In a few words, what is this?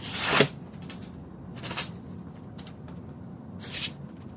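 knife cutting paper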